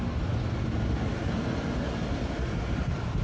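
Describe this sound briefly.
Ford E-350 box truck's engine idling steadily.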